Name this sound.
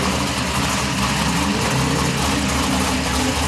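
car engine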